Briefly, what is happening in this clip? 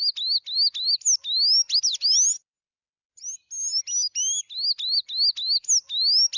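Sayaca tanager singing: long runs of rapid high notes, each a quick slide up or down, broken by three short pauses.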